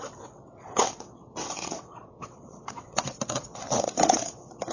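Fibrous banana stem sheaths crackling and crunching as they are handled and pulled apart, in irregular bursts.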